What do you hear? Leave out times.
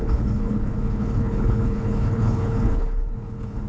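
Cat 953C track loader's diesel engine running steadily at working revs.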